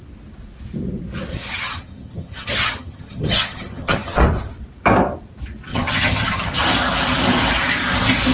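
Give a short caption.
A few light knocks and clatters.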